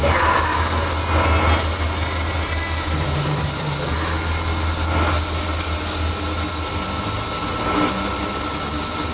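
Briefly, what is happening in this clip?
Compressed-air hiss from a gravity-feed paint spray gun spraying the car body, over a steady low machine hum.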